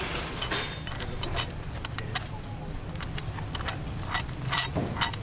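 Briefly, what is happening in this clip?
Steel bow shackles and a snatch block clinking as they are handled and fitted to a tree trunk protector strap while rigging a double-line winch pull: a scattered series of sharp metallic clicks over a steady low background rumble.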